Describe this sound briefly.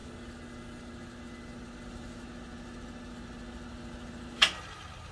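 Revox B77 MkI reel-to-reel tape transport running with a steady hum.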